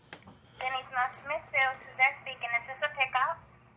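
Speech heard over a telephone line: after a click, the restaurant end answers the call in a thin, narrow-band voice for about three seconds.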